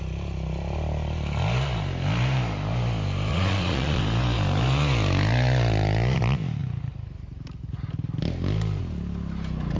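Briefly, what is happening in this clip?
Dirt bike engine revving up and down as it is ridden along a rough forest trail, with clattering from the bike over the bumps.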